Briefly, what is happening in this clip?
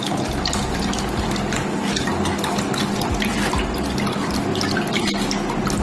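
Blended rice water trickling and dripping through a fine plastic sieve into a bowl as it is strained, with many small drips and splashes throughout.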